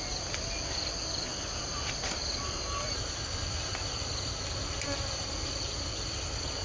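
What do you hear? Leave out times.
Steady chorus of insects chirring in two high-pitched bands, with a couple of sharp ticks.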